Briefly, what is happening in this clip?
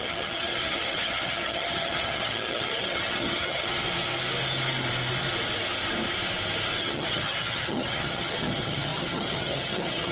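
Narrow-gauge steam locomotive hissing steam loudly and steadily.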